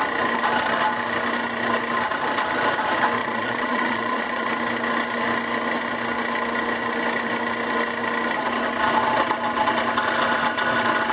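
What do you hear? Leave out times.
Drill press running steadily while its bit cuts holes in quarter-inch steel plate, a constant motor and cutting whine.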